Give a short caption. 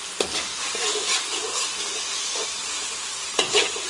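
Sauce and spice paste sizzling in hot oil in a metal wok, with a slotted metal spatula scraping and tapping against the pan as it is stirred.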